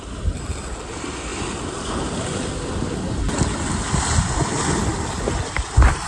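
Surf washing against the jetty rocks, with wind buffeting the microphone, growing louder. A single loud thump near the end.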